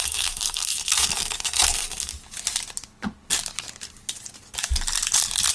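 Crinkly rustling of a foil trading-card pack wrapper and cards being handled, with a short lull a little past halfway before the rustling resumes.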